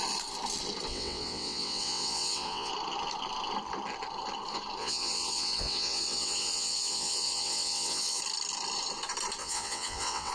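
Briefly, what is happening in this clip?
Megafobia wooden roller coaster climbing its chain lift hill.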